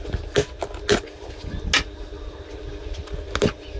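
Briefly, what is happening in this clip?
Sharp clicks and snaps of hand tools at work, about a dozen at irregular intervals, over a faint steady hum.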